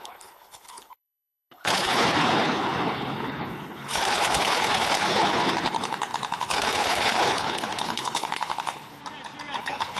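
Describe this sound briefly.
Military rifles and a light machine gun firing blank rounds in long, rapid bursts of automatic fire, shot after shot, with voices heard between bursts.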